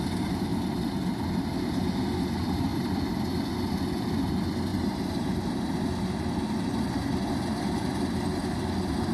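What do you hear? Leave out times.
Kubota rice combine harvester's diesel engine running steadily, an even low drone without breaks.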